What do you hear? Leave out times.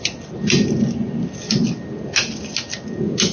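PVC pipe cutter clicking as it is squeezed through PVC pipe.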